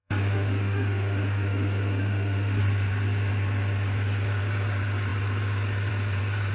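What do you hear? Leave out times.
Metal lathe running, turning down the welded rear axle shaft of a Massey Ferguson 240 tractor: a steady low hum with an even hiss of cutting.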